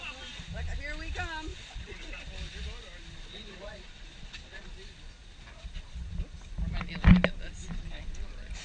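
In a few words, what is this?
kayak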